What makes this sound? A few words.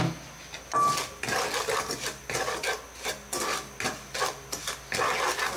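spatula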